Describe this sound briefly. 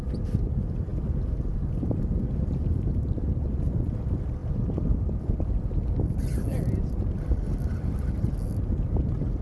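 Wind rumbling on the microphone over water washing against a small boat's hull, with a faint steady hum underneath.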